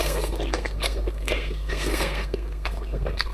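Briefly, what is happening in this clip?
Close-miked chewing and biting of a steamed bun filled with chives, egg, glass noodles and wood ear mushroom: irregular short mouth clicks and small crunches, with a steady low hum underneath.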